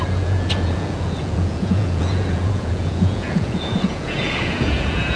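Outdoor wind and water noise with a low steady hum that fades out about halfway through, and a few short high-pitched bird calls near the end.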